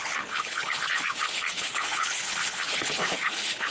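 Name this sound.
duck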